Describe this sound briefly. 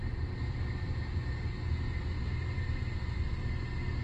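Steady low mechanical drone with a thin, constant high tone above it: the running machinery of a commercial boiler room, with boilers and pumps in operation.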